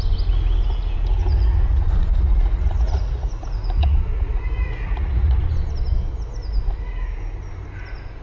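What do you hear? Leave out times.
Several songbirds singing, with many short high chirps and quick trills scattered throughout, over a low steady rumble.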